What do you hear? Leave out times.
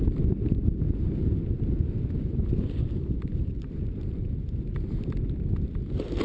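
Wind rushing over the microphone of a pole-held action camera while a snowboard slides through deep powder, a loud rumbling hiss with scattered ticks.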